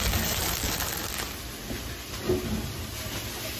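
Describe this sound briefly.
Shrimp sizzling in hot olive oil with garlic in a frying pan, with small clicks as they are stirred.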